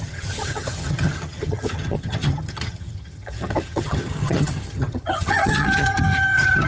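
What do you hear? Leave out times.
Chickens clucking amid rustling and knocking in the coop.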